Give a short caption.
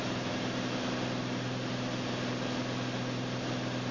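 Single-engine light aircraft's engine and propeller droning steadily at constant power, heard from inside the cockpit as an even, low hum.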